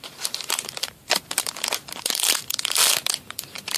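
Clear plastic packaging bag around a squishy crinkling as it is handled: an irregular run of sharp crackles, thickest and loudest a little past halfway.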